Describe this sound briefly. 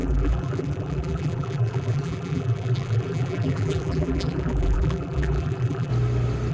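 A cat licking pumpkin purée off a small plastic spoon, with many faint clicking mouth sounds over a steady low hum.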